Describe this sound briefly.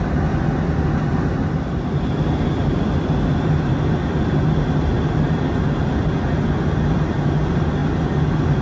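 Steady cabin noise of a Boeing 757-200 airliner, engine and airflow drone with a low hum.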